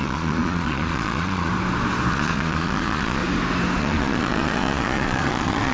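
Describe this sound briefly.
Street traffic noise.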